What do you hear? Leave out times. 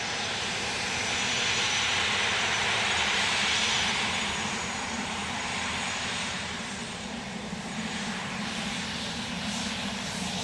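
Dassault Falcon three-engine business jet taxiing past, its engines giving a steady jet whine and hiss over a low hum.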